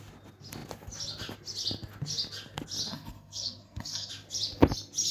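A small bird chirping over and over, short high chirps at about three a second, with a single sharp click near the end.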